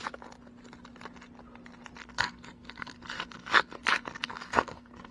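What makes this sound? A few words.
card wrapper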